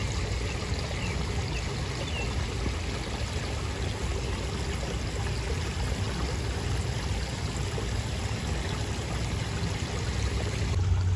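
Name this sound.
stream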